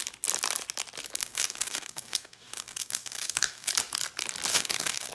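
The paper wrapper of a 1993 Topps football card pack being torn and peeled open by hand, a run of irregular crinkling and tearing.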